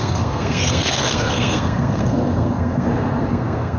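A brief rustle of dry fallen leaves underfoot about a second in, then faint quiet.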